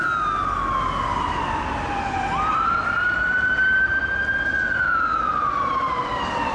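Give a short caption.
UK ambulance siren on a slow wail, each sweep climbing quickly, holding briefly.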